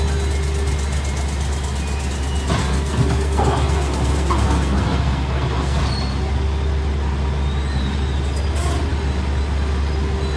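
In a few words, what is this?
telehandler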